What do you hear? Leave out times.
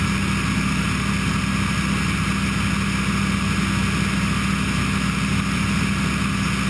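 Remos light-sport aircraft's Rotax 912 engine and propeller droning steadily in cruise, loud and unchanging. Heard from outside the cabin, with wind rushing over the microphone.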